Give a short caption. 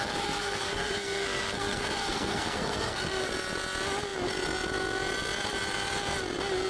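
Racing superbike engine heard from an onboard camera at full speed, its pitch staying nearly level at high revs over the rush of wind.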